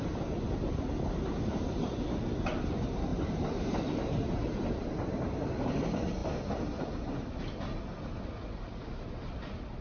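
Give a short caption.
R62A subway train running past an elevated station platform.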